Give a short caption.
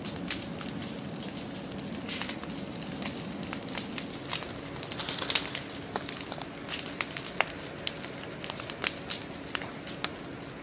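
Wildfire burning through forest-floor brush and fallen branches.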